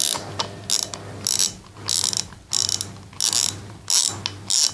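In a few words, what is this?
rifle scope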